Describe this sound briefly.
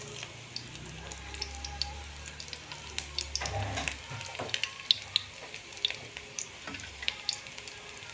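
Food cubes shallow-frying in hot oil in a wok.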